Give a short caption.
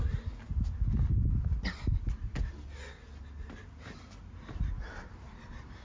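Panting and thuds from a man doing burpees.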